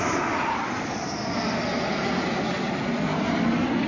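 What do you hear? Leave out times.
Dassault Rafale fighter jet passing low overhead on its landing approach: a loud, steady jet engine roar with a sweeping, whooshing shift in pitch as it goes by.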